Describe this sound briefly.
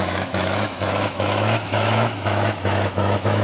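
Military six-wheel-drive cargo truck's engine running hard under load as the truck climbs a muddy trail: a steady low drone with a fast, even pulsing from the exhaust.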